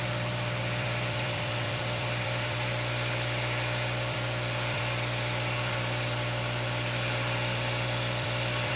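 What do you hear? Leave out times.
Hot air rework station blowing steadily: a low hum under an even rush of air while the old LCD connector on an iPhone 6 logic board is heated off.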